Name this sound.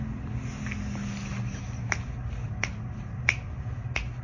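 finger snapping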